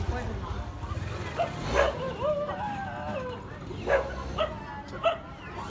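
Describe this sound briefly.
A dog barking.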